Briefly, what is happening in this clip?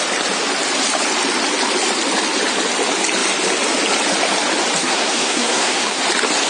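Shallow rocky stream rushing over stones, a steady, even wash of water noise.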